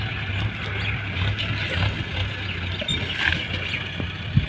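Rural outdoor ambience: small birds chirping over a steady low hum, with a few faint clicks and rustles.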